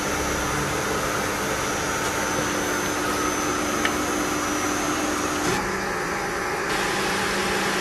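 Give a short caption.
Hardinge VMC-1000-II machining center's spindle running with a steady machine hum.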